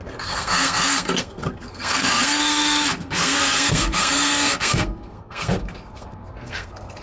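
DeWalt electric drill driving screws through a metal DIN rail into a plywood wall, the motor running in about three bursts of a second or so with a steady whine. A few sharp knocks follow in the second half.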